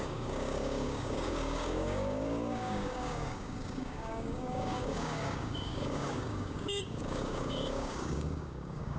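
Motorcycle engines running as the bikes ride and slow to a stop, the engine note rising and falling about two seconds in. A few short horn toots sound around five to seven seconds in.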